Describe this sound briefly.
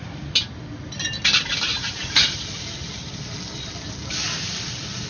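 Metal ladle clanking and scraping in a carbon-steel wok several times.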